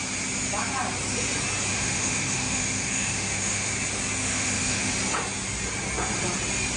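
Steady workshop machinery noise: a constant low hum under an even hiss, unchanging throughout.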